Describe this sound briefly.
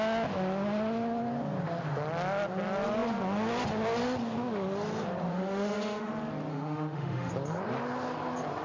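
Modified drift cars sliding past one after another, their engines revving hard and dropping again with the throttle, with tyres squealing through the slides.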